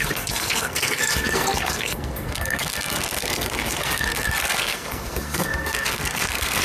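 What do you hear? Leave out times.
Water pouring from a plastic bottle into an aluminium pot, splashing as it fills.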